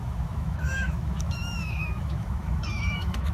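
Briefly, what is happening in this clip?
Four-week-old kittens mewing repeatedly, in short high-pitched cries that rise and fall.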